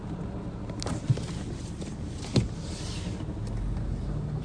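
Low, steady rumble of road traffic, with two short clicks about a second and two and a half seconds in. A vehicle's engine rumble swells near the end.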